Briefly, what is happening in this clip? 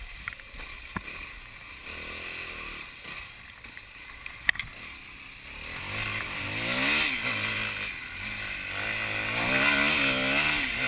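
Yamaha WR250 dirt bike engine being ridden hard off-road, revving up and down through the throttle.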